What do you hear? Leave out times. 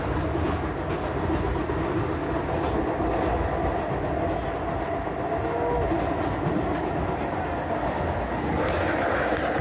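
Vintage New York City subway train running along the track, a steady rumble of motors and wheels with scattered clicks from the rails.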